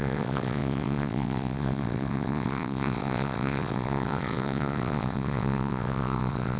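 Several pit bikes racing past together, their small single-cylinder engines buzzing and revving up and down as the riders work through the corners.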